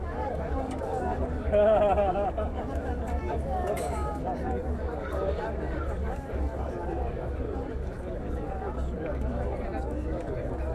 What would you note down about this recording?
a team was cooking food in huge pots all evening. people eating, sounds of tin plates and relaxed conversations, at the Klimacamp Manheim. (Sony PCM D50, DPA4060)